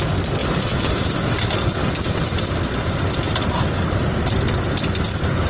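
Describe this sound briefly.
Dumplings frying in oil in a small frying pan over a canister gas stove: a loud steady sizzle with scattered crackles.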